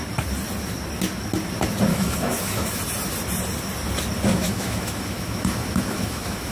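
A dozen or so irregular sharp clicks and light taps of small plastic toy pieces being handled, over a faint steady high-pitched whine.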